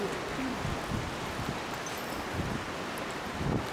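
Steady hiss of light rain falling, with faint voices low in the background.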